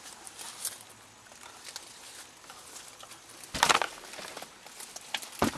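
A person shifting about in a cramped, cluttered space: faint light clicks, then two short scuffing rustles, one about three and a half seconds in and one near the end.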